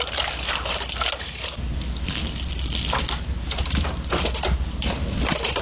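Garden hose water splashing onto a plastic toy excavator: a steady spray hiss with irregular sharp ticks of water striking the plastic.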